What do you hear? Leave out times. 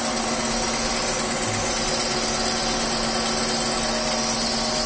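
K&T milling machine rigged as a lathe, turning an Aquamet 22 stainless bar with a carbide insert: steady machine hum and a steady high whine with the hiss of the cut, a depth of cut the machine takes comfortably.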